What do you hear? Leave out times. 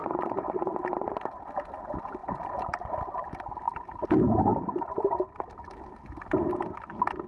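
Muffled underwater sound picked up by a camera held under water: constant gurgling and sloshing with many small clicks and knocks.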